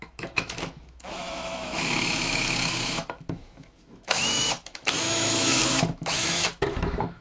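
Makita cordless drill boring a pocket hole with a stepped bit through a jig guide into a board. It runs in three goes: a run of about two seconds, a brief burst, then another run of about a second and a half.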